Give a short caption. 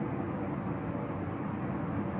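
F/A-18 Hornet's jet engines running steadily on the ground, a constant rush of noise with a thin high turbine whine on top.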